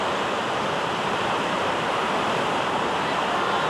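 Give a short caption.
Steady roar of ocean surf breaking over a rocky reef, starting abruptly a moment in.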